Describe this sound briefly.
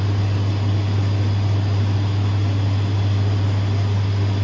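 Ventilation fan running: a steady, loud low hum with an even hiss over it that does not change.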